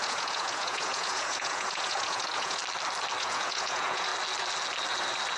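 Water from an outdoor shower falling on a metal detector held under it and on the wet paving: a faint steady hiss dotted with many small droplet ticks.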